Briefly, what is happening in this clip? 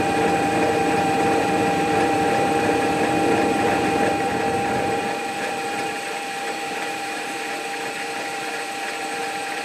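Metal lathe running with a steady multi-tone whine while a center drill in the tailstock is fed into a spinning phosphor bronze bush.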